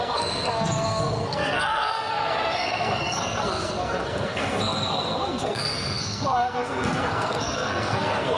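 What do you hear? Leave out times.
A basketball bouncing on a hardwood gym floor with players' voices and calls in an echoing sports hall. A few short, high squeaks come through here and there.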